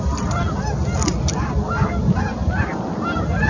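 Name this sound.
birds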